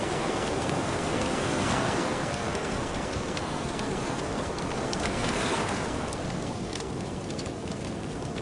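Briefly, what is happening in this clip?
Sea waves washing onto a pebble beach.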